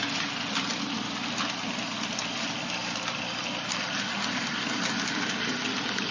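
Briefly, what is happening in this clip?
Model train running on the layout's track: a steady motor hum with the wheels clicking over rail joints, growing quieter as the train slows to a stop.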